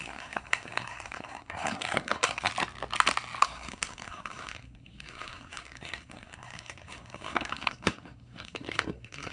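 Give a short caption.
Toy packaging crinkling and crackling with many small irregular clicks as a figure is worked loose from its box.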